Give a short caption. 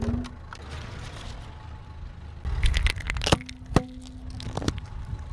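Car tyre slowly rolling over and crushing plastic objects: children's plastic tumblers and squeeze bottles of slime.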